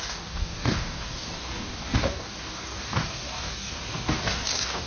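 Lake water lapping and sloshing against the hull of a bass boat over a steady low rumble, with a few short sharp splashes at irregular moments.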